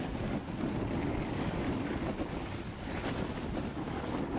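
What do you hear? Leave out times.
Toboggan towed fast over packed snow behind a Kawasaki Brute Force ATV: a steady loud noise of the sled scraping and hissing over the snow and wind on the camera, with the ATV's engine running ahead.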